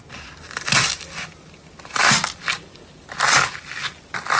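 Fingers pressing into pink slime studded with foam beads and breaking its dried top crust, four presses about a second apart, each a short burst of cracking and squishing.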